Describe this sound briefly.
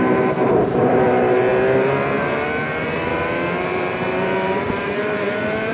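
Racing motorcycle engine running hard at high revs.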